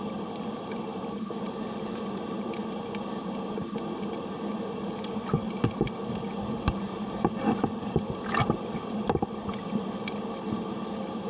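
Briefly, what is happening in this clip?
Muffled underwater sound heard through a camera's waterproof housing: a steady hum and hiss of the sea.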